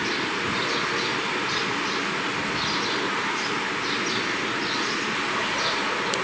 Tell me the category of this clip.
Sound effects > Natural elements and explosions